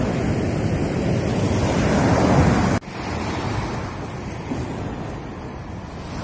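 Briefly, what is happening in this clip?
Black Sea surf breaking and washing in to shore, a steady rush that swells and eases in surges.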